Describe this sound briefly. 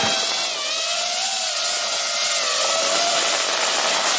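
FPV quadcopter's electric motors and propellers whining, heard from a camera mounted on the drone itself; the pitch wavers up and down as the throttle changes, over a steady rush of air.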